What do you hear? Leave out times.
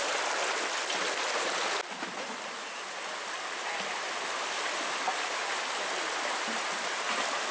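Shallow rocky stream rushing over stones, a steady hiss of flowing water.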